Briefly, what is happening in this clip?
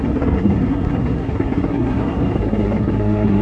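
Steady low drone of ship engines over the even hiss of the open sea.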